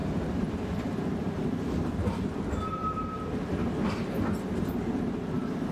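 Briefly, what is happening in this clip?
A UTDC CLRV streetcar heard from inside the car while running along the track: a steady low rumble of wheels and running gear.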